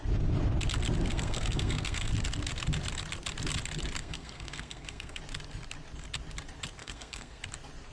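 Typing on a keyboard: quick, irregular key clicks, over a low rumble that is strongest in the first couple of seconds and then fades.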